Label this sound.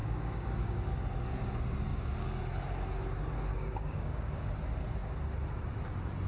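car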